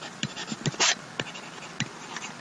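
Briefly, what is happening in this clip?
Stylus tapping and scraping on a pen tablet during handwriting.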